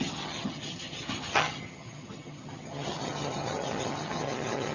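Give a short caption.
Stiff hand brush scrubbing back and forth over textured stone-look floor tiles to lift dried paint drips.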